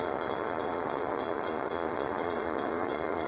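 Diesel locomotive passing close by at speed, a steady rumble and rail noise with no let-up. Over it a high bell rings rapidly, about four strikes a second, typical of a grade-crossing bell.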